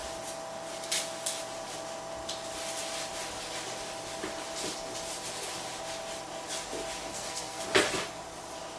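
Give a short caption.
A golden retriever rooting in a kitchen trash can: faint scattered rustles, scrapes and clicks of garbage being nosed about, over a steady hum.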